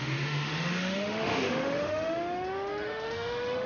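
Race car engines accelerating hard from a standing start. A low engine note and a higher one, which joins about a second in, both rise steadily in pitch as the cars pull away.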